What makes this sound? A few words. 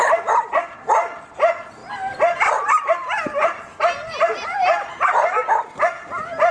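dog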